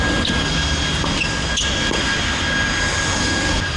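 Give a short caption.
Tennis balls being struck by rackets and bouncing on a hard court.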